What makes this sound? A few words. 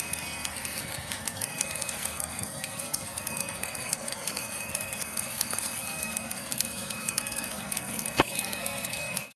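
welding arc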